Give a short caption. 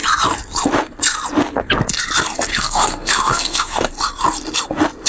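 Crunchy ice being bitten and chewed close to the microphone.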